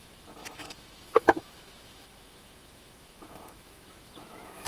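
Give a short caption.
Metal tools and small engine parts being handled on a workbench: scattered sharp clicks and clinks.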